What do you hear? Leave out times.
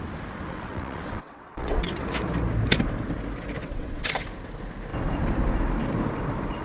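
Steady low rumble with a few sharp clicks and taps from a tape measure being handled against a wall.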